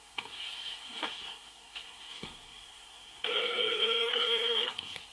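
One ring of the ringback tone of an outgoing call, heard through a flip phone's speaker: a steady tone about a second and a half long, starting a little past halfway and stopping cleanly. A few faint clicks come before it.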